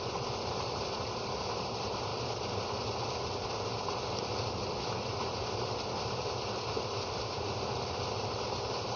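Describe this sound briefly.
Steady rush of water pouring from a discharge pipe and splashing onto the ground, part of an iron bacteria flush.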